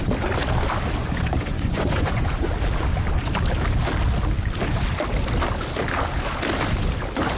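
Wind buffeting a GoPro's microphone in a steady low rumble, with water slapping and splashing irregularly against a board.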